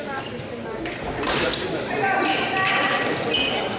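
Foil fencing action on the piste: sharp knocks of stamping footwork and blade contact during an attack, followed about two seconds in by a held, steady-pitched sound lasting about a second as the fencers close together and the scoring box lights.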